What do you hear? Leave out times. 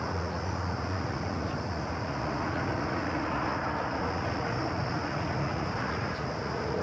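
Steady outdoor background: a constant high-pitched insect drone over a low hum.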